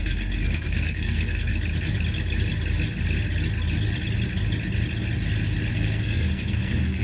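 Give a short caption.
454 big-block Chevy V8 idling steadily through a Full Boar FB2540 chambered muffler, a Flowmaster 40-style design, with a deep, loud exhaust note.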